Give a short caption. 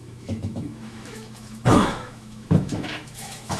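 A cordless, battery-powered Milwaukee 16-gauge finish nailer fires nails into window trim.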